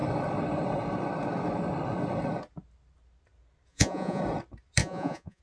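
Handheld butane torch lighter with its jet flame hissing steadily for nearly three seconds, then shut off. It is then clicked on three more times less than a second apart, each click followed by a short hiss of the flame.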